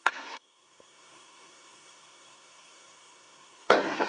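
Steady hum of several fixed tones over faint hiss, heard on a helicopter's intercom audio feed with the rotor noise largely shut out. A brief spoken word comes just after the start, and a short burst of voice comes near the end.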